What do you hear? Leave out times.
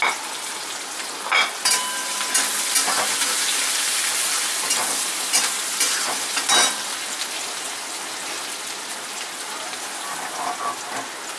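Chopped onion sizzling as it fries in hot oil with cumin, mustard seeds and curry leaves in a metal wok.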